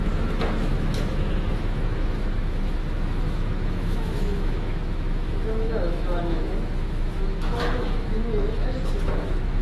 豐原客運東勢站, Dongshi Dist., Taichung City - At the bus station
At the bus station, In the station hall, traffic sound, Binaural recordings, Sony PCM D100+ Soundman OKM II
Dongshi District, Taichung City, Taiwan, 19 September, 07:21